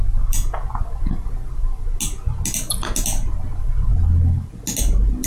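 Computer mouse clicking: scattered single clicks, with a quick run of several clicks about two and a half seconds in, over a faint low hum.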